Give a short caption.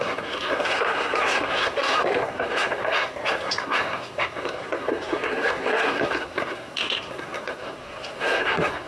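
Hand work on leather: irregular scratching and rubbing with many scattered light clicks and taps.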